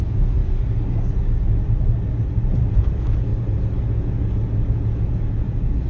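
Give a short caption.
Car driving at low town speed, heard from inside the cabin: a steady low rumble of engine and tyre noise.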